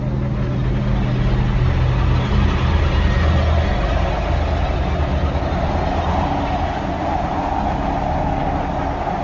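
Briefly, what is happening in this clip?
A low, steady drone with a hiss over it, starting abruptly out of silence: a dark ambient soundtrack bed for the closing title cards.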